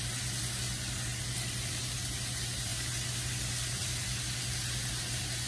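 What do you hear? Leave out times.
Pork chops sizzling steadily on a hot flat griddle, over a steady low hum.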